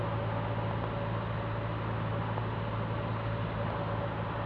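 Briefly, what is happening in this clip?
Single piston engine of a light aircraft running steadily, heard inside the cabin.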